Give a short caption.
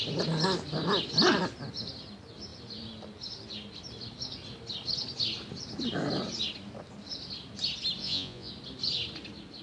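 Dogs playing.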